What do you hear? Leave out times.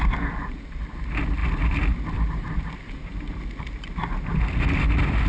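Bicycle trailer rolling over pavement, heard from inside it: a steady low rumble of wheels and rattling frame with wind on the microphone, broken by a few sharp jolts.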